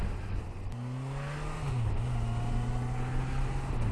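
Kawasaki Versys 1000's inline-four engine pulling under way over a steady road rumble; about a second in its note rises, then falls and holds steady.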